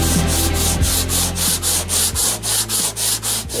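Hand sanding along a painted shelf: quick, even back-and-forth rasping strokes, about five a second, as surface prep before painting.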